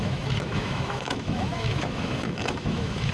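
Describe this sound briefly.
A fireworks display.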